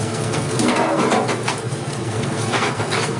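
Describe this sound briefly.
Rice frying and sizzling in a large iron kadai, with a steel ladle scraping and clinking against the pan as the rice is stirred and tossed.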